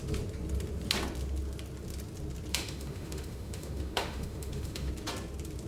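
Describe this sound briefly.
Wood fire burning in an open wood stove, with sharp crackles and pops a few times, while split firewood is laid onto it with light wooden knocks. A steady low hum runs underneath.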